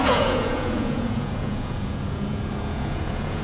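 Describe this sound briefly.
Toyota JZX-series car's JZ straight-six engine under hard driving, heard from inside the cabin: the revs climb and drop sharply again and again, with a short burst of hiss each time the revs fall.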